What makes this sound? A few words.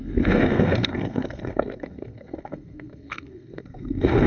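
scuba regulator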